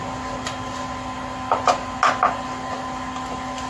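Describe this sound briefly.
Light, irregular metallic clicks and taps of a hand driver and wrench working the screws of a Harley's chrome primary cover.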